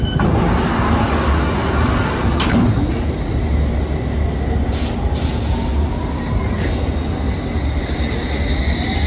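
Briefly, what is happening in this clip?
London Underground S7 Stock train.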